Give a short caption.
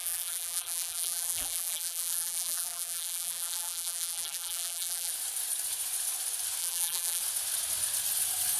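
Carette gauge 1 tinplate live-steam locomotive with oscillating cylinders running on its track: a steady hiss of steam with the mechanical running noise of the tin loco, tender and wagon on the rails.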